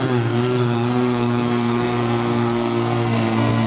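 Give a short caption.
A DAF pulling truck's diesel engine running hard and steady under full load as it drags a truck-pulling sled, its note dipping slightly now and then.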